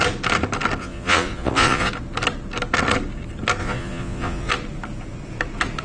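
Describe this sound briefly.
Irregular metallic clicks and light taps from the metal carriage of a 1920s Monroe model K mechanical calculator as it is handled and turned in the hands.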